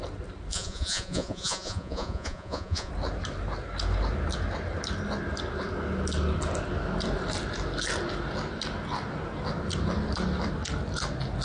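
A person chewing and biting, with many short crisp crunches, eating beef tripe and fresh leafy greens.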